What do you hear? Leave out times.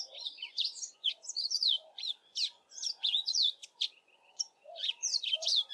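Male yellow-fronted canary singing: a rapid run of short high twittering notes.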